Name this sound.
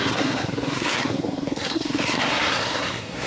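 rake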